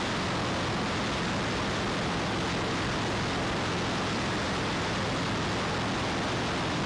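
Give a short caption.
Loud, steady wind noise rushing over an action camera's microphone while riding at speed, with a low, even engine drone underneath.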